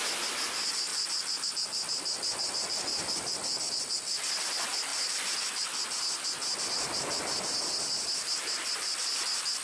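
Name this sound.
cicada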